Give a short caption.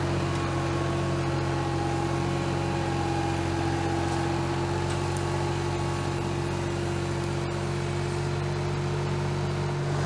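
Bad Boy 4035 compact tractor's diesel engine running steadily, driving a PTO stump grinder.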